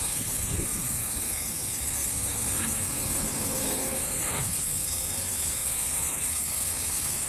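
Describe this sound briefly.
High-pressure washer lance spraying a water jet against the tank of a fuel tanker trailer: a steady, unbroken hiss.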